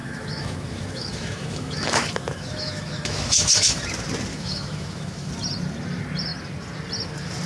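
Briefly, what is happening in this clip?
Aviary of budgerigars chirping.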